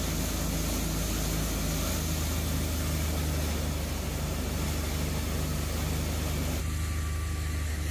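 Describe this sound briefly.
Wheat thresher running steadily: a continuous low mechanical drone from the machine and the engine driving it, with a dense clatter and rush of the threshing over it.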